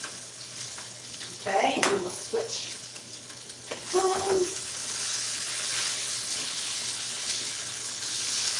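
Salmon fillets sizzling in a hot pan on the stove, a steady frying hiss, with a sharp click about two seconds in.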